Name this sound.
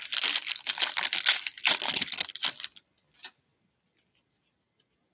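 pack wrapper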